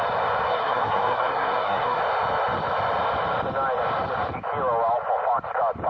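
Satellite FM downlink from TEVEL-3 received on an Icom ID-4100A, heard through the radio's speaker: a steady, band-limited hiss. About four seconds in, garbled, warbling voices break through, from stations transmitting over one another on the satellite, a stomp fest.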